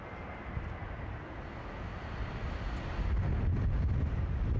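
Boeing 737 Classic airliner's CFM56 turbofan engines, a steady jet rumble that grows louder, swelling with heavy low rumble about three seconds in.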